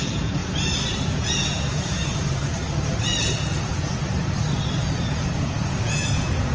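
A monkey gives a handful of short, high-pitched calls at irregular intervals over a steady low rumble.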